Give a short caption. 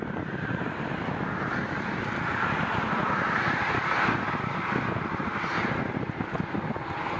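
Wind and road rush while riding a bicycle across a river bridge.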